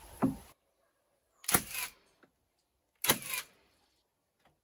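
A thump right at the start, then two sharp knocks on the wooden wall about a second and a half apart, each followed quickly by a quieter second hit, as battens are fastened to the board-and-batten siding.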